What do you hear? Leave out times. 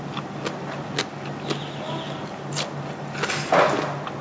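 Close-up eating sounds: chewing and biting into papaya salad with raw shrimp and crisp vegetables, with many small crunches and clicks scattered throughout.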